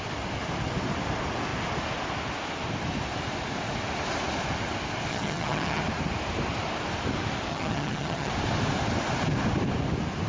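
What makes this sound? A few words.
sea waves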